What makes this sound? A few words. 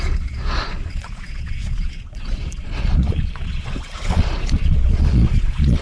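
wind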